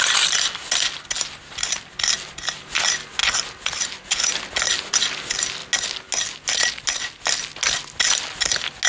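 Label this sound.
digging tool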